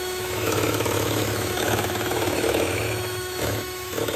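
Electric hand mixer running steadily, its twin wire beaters whisking thin pancake batter in a glass bowl, with a constant motor whine.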